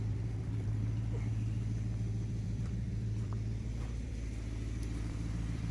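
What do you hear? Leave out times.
Carter Thermoquad-carbureted car engine idling steadily, its automatic transmission put into drive with the idle set slightly high at about 800 rpm.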